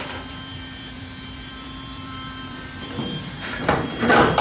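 A single sharp hammer tap on a sheet-steel patch panel at the start. A few seconds later come several scraping, rattling sounds as the steel sheet is shifted and worked into place behind the Jeep tub's tailgate metal, the loudest near the end.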